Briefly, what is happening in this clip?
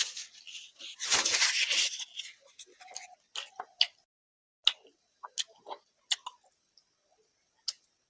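Close-up eating sounds: fingers squishing rice and curry in a glass bowl, with chewing and sharp mouth clicks scattered through.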